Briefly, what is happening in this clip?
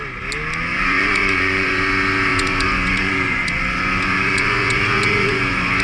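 Ski-Doo Summit X snowmobile's two-stroke engine running under throttle, heard from the rider's helmet.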